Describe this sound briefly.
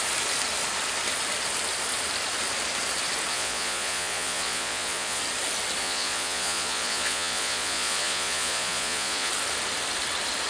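Bacon frying in a cast iron pan: a steady sizzling hiss.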